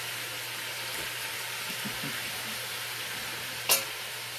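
Bone-in chicken thighs searing in oil in a pot, a steady sizzle as they brown on their second side. A single sharp click about four seconds in.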